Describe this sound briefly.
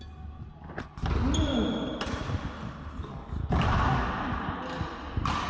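Badminton rally on a wooden sports-hall court: rackets smacking the shuttlecock.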